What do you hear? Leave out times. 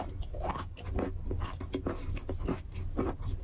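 Chalk being chewed: a dense, irregular run of crunches and wet, pasty mouth sounds as the chalk is ground to paste, over a steady low hum.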